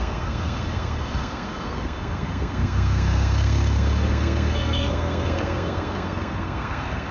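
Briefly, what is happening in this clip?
Steady city road traffic around a large roundabout.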